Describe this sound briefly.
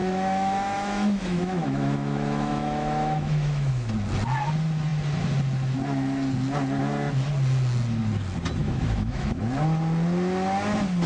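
Škoda 100 rally car's rear-mounted four-cylinder engine heard from inside the cabin, driven hard. The engine note climbs repeatedly through the gears, with sharp drops several times as the driver lifts off or brakes.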